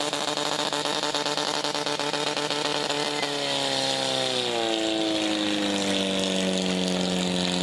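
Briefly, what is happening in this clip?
Portable fire pump's engine revving up in two or three steps to high speed and running there while it drives water through the hose lines to the target nozzles.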